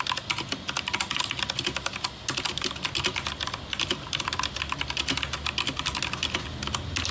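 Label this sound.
mechanical keyboard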